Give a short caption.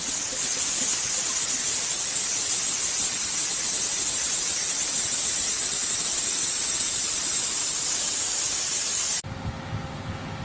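Flow waterjet cutting machine's high-pressure jet cutting a metal part.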